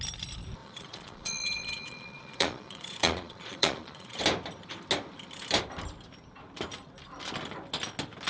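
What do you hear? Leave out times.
Heavy steel tie-down chains and ratchet load binders being worked loose: a run of sharp metallic clanks, rattles and jingles of chain links.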